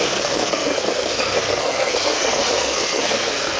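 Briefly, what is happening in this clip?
LEGO 9V train running at full speed on its plastic track, heard from on board: a steady whirring and clattering of the motor and wheels that grows a little louder, with the carriages rattling.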